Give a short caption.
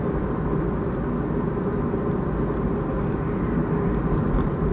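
Steady rumble of a car driving at road speed, heard from inside the cabin: engine and tyre noise.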